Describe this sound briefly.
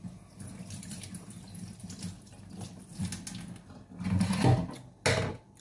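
Kitchen mixer tap running water into a stainless steel sink, a soft steady splashing hiss.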